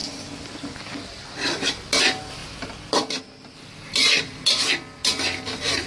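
Utensil stirring and scraping in a cooking pan: about six short, loud scrapes over a faint sizzle.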